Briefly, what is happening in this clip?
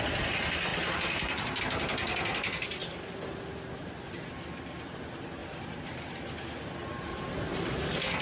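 A 56-inch circular sawmill headsaw and its log carriage running: steady machinery noise with a fast ticking in places.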